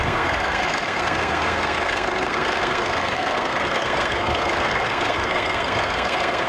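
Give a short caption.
Vertical milling machine running.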